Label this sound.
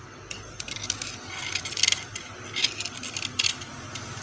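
tape handling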